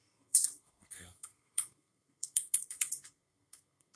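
Light, irregular clicks and taps from a handheld phone being handled and tapped, with a quick run of them about two and a half seconds in.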